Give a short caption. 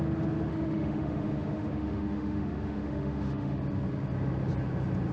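Cabin sound of a 2003 Mercedes-Benz O530 Citaro Ü bus under way: the diesel engine pulls through its ZF automatic gearbox.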